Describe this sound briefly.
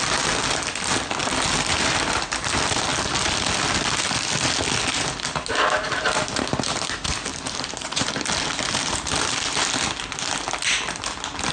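Clear plastic zip-top bag crinkling and rustling as it is handled, opened and filled with rolled oats.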